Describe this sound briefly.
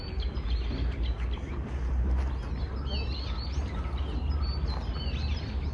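Small birds chirping and calling again and again, with short rising and falling notes, over a steady low outdoor rumble.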